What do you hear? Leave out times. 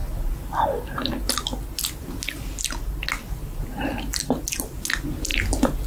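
Close, wet mouth sounds: irregular lip smacks, tongue clicks and mock chewing and biting, with a spoon put into the mouth.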